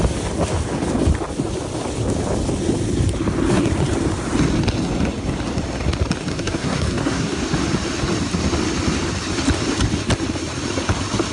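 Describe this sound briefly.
Loud wind buffeting a phone's microphone, a steady rumbling rush with scattered crackles.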